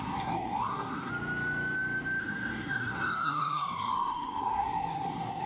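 Emergency vehicle siren wailing in slow sweeps: the pitch jumps back up about half a second in, climbs a little, then falls slowly toward the end. A steady low hum lies underneath.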